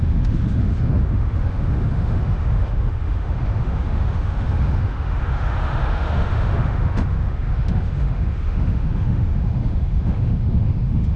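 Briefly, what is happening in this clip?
Wind buffeting the microphone of a camera on a moving bicycle, a steady low rumble.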